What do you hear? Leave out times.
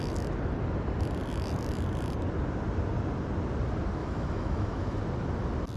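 Fast river water rushing steadily throughout.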